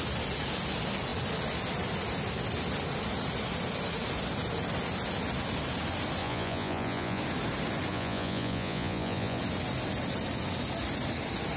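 Waterfall water rushing down over rock in a steady, unbroken wash of noise, which gets a little louder about eight seconds in.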